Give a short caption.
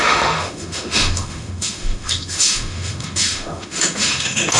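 A person eating noodles: slurping and chewing, with a fork and spoon clinking against a ceramic plate.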